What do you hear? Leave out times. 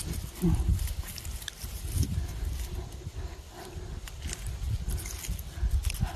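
Rustling and crackling of dry grass, moss and twigs as a hand reaches in and picks chanterelle mushrooms from the forest floor, with irregular low bumps of the phone being handled.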